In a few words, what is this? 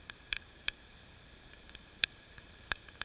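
rain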